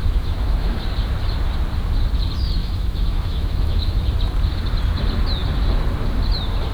林投村, Huxi Township - In the woods
In the woods, Sound of the waves